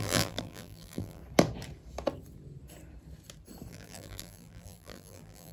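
Small metal spoon scooping and scraping through granular laundry powder with scent beads in a plastic tub: faint gritty scrapes and a few sharp clicks, more of them in the first half.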